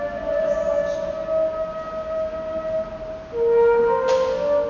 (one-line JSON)
{"title": "Rijeka, ChakraMan, PassageUnderStreet", "description": "Street Player between trips", "latitude": "45.33", "longitude": "14.44", "altitude": "9", "timezone": "Europe/Berlin"}